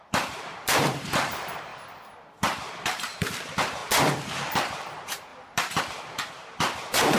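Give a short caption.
IIA Defense 5.56mm rifle firing a long string of single shots at an uneven, often quick pace, each shot sharp with an echoing tail.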